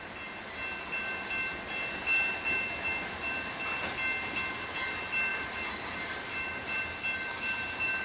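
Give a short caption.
Freight train of covered hopper cars rolling past: a steady rumble and clatter of steel wheels on the rails, with a steady high-pitched ringing held throughout.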